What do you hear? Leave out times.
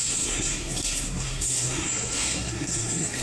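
Water splashing in short, irregular bursts as a wet kitten is washed by hand with water from a plastic basin.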